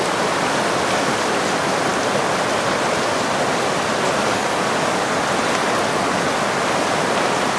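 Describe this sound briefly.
Shallow, stony river flowing, a steady rush of water over rocks.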